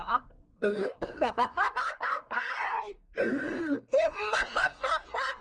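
A man laughing hard, with quick breathy laughs broken by a long high-pitched squealing wheeze that falls in pitch about two and a half seconds in, and cough-like hacking.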